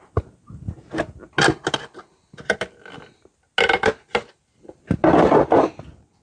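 Small workbench handling noises: scattered clicks and taps as a metal solvent can is picked up, handled and set back on a shelf, with a louder rustle lasting about a second near the end.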